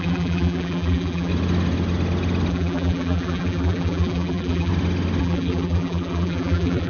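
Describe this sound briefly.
Steady, loud drone of a helicopter's rotor and engine, heard from inside the cabin in flight.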